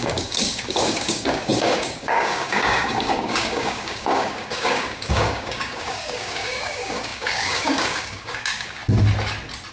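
A dog and a person eating fast from bowls set on a hard floor: many clinks, clatters and scrapes of the bowls with eating noises, and one loud thump about eight and a half seconds in. The sound cuts off suddenly near the end.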